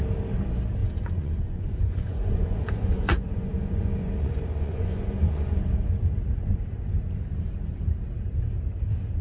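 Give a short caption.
Steady low road and engine rumble inside a car's cabin while driving slowly.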